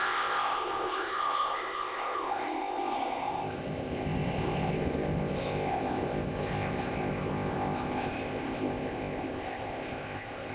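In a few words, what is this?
train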